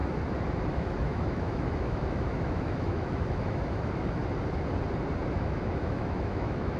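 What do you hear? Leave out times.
Steady rush of river water, an even hiss that does not change.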